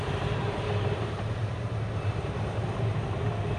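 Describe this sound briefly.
Caterpillar 973C track loader's diesel engine running steadily under work.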